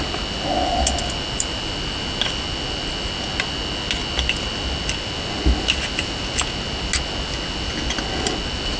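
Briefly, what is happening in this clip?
Carbon-brush holders being handled and fitted onto a washing-machine motor's housing: a few sharp clicks of small parts against metal.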